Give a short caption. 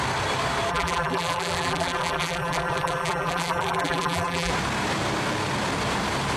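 Diesel railcar engine running at a steady low hum.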